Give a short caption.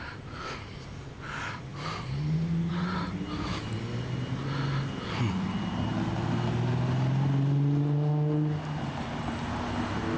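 A car accelerating away.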